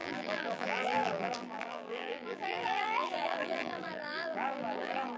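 Several people talking over one another at once: a small group's chatter.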